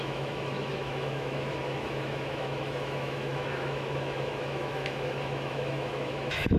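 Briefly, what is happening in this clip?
Steady hum of a bathroom exhaust fan: a low two-tone drone under an even hiss.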